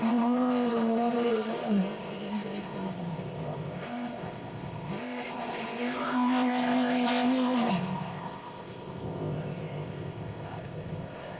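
Internal-combustion engine of a Riptide Stealth radio-controlled model speedboat running hard on the water, its pitch rising and falling repeatedly as the throttle opens and eases through the turns. It is loudest about two-thirds of the way through, with a hissing rush as the boat passes close.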